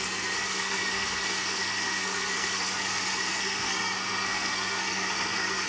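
Panasonic countertop blender running steadily at a constant pitch, puréeing a wet tomato-and-onion masala in its jar.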